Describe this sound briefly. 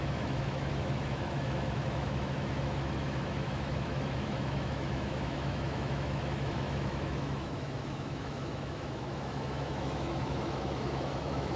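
A Helibras AS350 Esquilo police helicopter's turbine and rotor running steadily, heard inside the cabin in flight.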